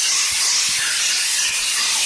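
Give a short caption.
Steam cleaner's lance jetting steam onto an engine cylinder head: a loud, steady hiss.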